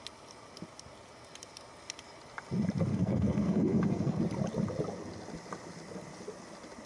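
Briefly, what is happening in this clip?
A scuba diver's exhaled breath bubbling out of the regulator, heard underwater through the camera's housing.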